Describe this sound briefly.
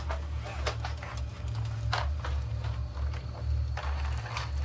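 Toy trucks being handled and knocked about on a floor.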